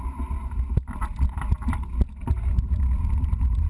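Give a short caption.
Mountain bike rolling over rough, rocky ground: the knobby front tyre and bike rattle and knock over the bumps, with wind rumbling on a camera mic mounted low on the fork.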